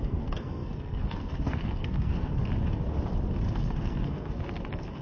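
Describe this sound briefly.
Wind buffeting the microphone of a helmet-mounted camera on a fast mountain-bike descent of a dirt trail, a loud, deep rumble throughout, with scattered short clicks and rattles from the bike.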